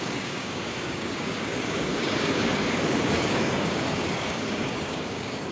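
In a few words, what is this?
ocean waves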